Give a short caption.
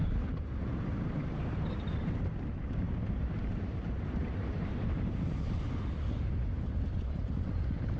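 Auto-rickshaw's small engine running with a steady low rumble and road noise, heard from inside the open passenger cabin while it drives through traffic.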